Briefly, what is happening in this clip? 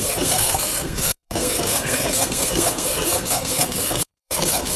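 Small A4 eco-solvent inkjet flatbed printer printing, its print-head carriage shuttling back and forth on its rail with a steady rasping mechanical whir.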